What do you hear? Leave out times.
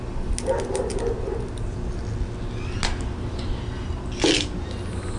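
Stiff Truper Expert PVC electrical tape being wound around a twisted-wire splice by hand.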